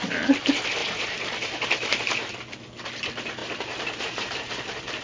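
Plastic shaker cups being shaken hard to mix powdered drink into water: a fast, continuous rattling clatter that eases a little about halfway through.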